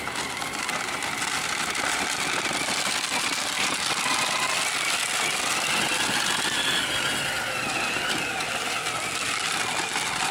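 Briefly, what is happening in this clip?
Small youth quad bike's motor running as the quad drives around.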